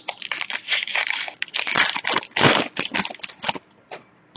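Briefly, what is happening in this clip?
Foil wrapper of an Upper Deck hockey card pack being torn open and crinkled by hand.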